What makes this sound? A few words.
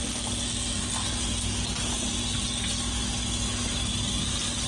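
faucet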